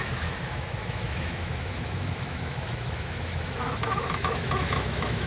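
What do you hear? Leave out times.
Air-cooled flat-four engine of a VW Beetle running steadily while the car is driven, heard from inside the cabin.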